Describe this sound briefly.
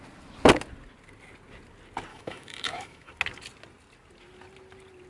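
Scattered sharp knocks and rustling handling noise from plastic bags and plastic food containers, with sloshing of liquid food as puppies eat from plastic bowls.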